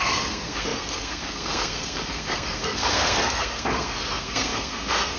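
A golden retriever breathing and panting faintly, in soft irregular puffs.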